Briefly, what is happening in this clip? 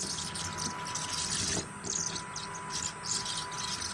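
Paladone USB desktop vacuum's tiny motor giving a faint steady whine.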